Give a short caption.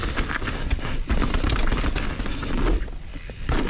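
Mountain bike descending a wet dirt trail at speed: tyres rolling and clattering over the ground with rapid knocks and rattles from the bike, over a steady rush of wind on the microphone.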